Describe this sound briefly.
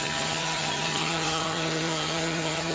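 Gas-powered rotary rescue saw running at high speed as its blade cuts into the metal body of a burned SUV. The engine note stays steady.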